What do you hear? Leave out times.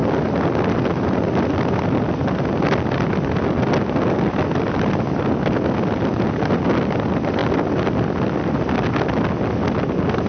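Loud, steady wind rush buffeting the microphone of a camera riding on a moving Vespa 300 scooter, with the scooter's road noise blended in.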